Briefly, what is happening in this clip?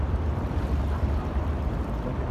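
Steady wind rumbling on the microphone.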